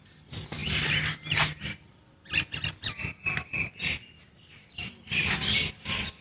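Small birds chirping, with scattered light clicks and knocks.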